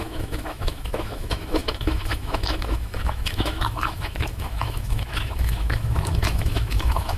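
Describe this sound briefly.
Close-miked chewing and crunching of crispy fried catfish and rice eaten by hand, a steady run of irregular crunches and mouth clicks.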